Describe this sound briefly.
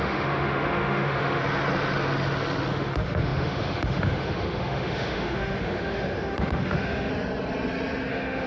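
Aerial fireworks shells bursting in the distance: a dozen or so sharp booms at irregular intervals over a steady low rumble.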